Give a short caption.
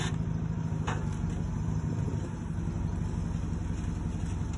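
Forklift engine running steadily with a low hum.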